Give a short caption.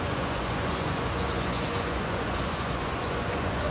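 Insects chirring steadily at a high pitch over background noise.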